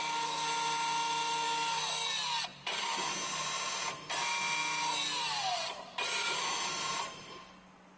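Electric parking brake motors on a VW Golf's rear brake calipers whirring as the diagnostic tool drives the pistons closed. They run in four spells with short breaks, the pitch sliding down before two of the breaks, and stop about seven seconds in.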